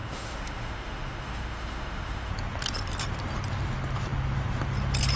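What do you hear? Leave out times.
Small steel hand tools, open-end wrenches and a screwdriver from an e-bike's supplied basic tool kit, clinking and jangling together as they are pulled out of a fabric tool pouch, in several short bursts.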